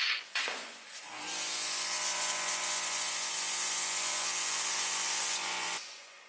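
A short, sharp hiss, then from about a second and a half in an airbrush runs steadily with its small compressor: a hum with a stack of even tones under the hiss of paint spraying, stopping abruptly about five and a half seconds in.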